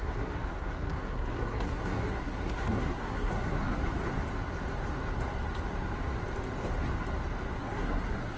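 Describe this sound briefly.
Running noise heard inside the front cab of a JR 415-series electric train at speed: a steady rumble of wheels on rail with a constant whine and occasional faint clicks.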